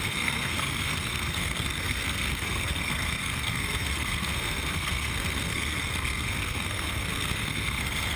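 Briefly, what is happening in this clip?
Steady drone of a propeller aircraft's engine mixed with loud rushing air through the open jump door, heard from inside the cabin.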